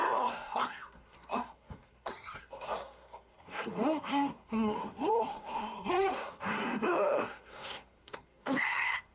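A man coughing, gasping and groaning, a string of short strained sounds in the voice, as he struggles for breath.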